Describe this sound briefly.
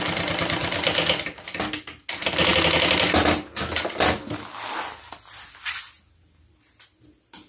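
Industrial sewing machine stitching a zipper seam in about four short start-stop runs, a fast even needle rhythm.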